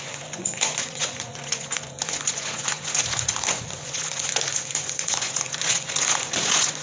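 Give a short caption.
Plastic courier mailer crinkling and crackling as it is slit open with a utility knife and a plastic-wrapped package is pulled out.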